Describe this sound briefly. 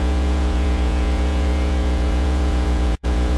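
Steady electrical mains hum, deep and unchanging.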